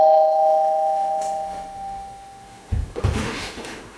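Two-note doorbell chime, a higher note then a lower one, ringing on and fading away over about three seconds. A few low thumps and a rattle follow near the end.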